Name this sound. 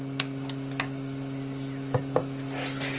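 electrical hum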